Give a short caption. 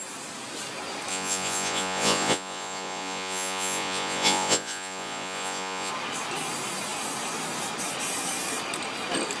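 Aerosol spray paint hissing in short bursts, with about five sharp clicks or knocks between them, over steady street traffic noise.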